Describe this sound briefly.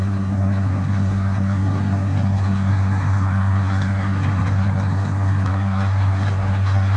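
Fiat 110-90 tractor's turbocharged six-cylinder diesel engine running steadily under load as it pulls a Krone Turbo 4000 loader wagon, with rattling and clatter from the wagon's pickup gathering grass.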